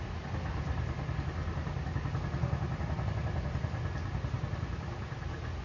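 Steady rain with a low engine rumble, like a vehicle, that swells to its loudest around the middle and eases off near the end.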